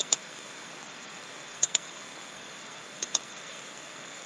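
Computer mouse clicked three times, each a quick pair of clicks, about a second and a half apart, faint over a steady low hiss.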